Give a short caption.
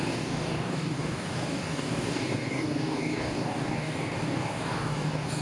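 Motorcycle engine running steadily while riding through street traffic, with continuous road and traffic noise.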